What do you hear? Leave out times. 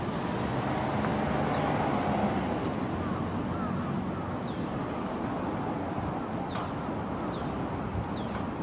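A flock of Japanese pied wagtails (white wagtail, Motacilla alba lugens) calling to one another at their communal roost, with many short, high, sharp calls in quick succession.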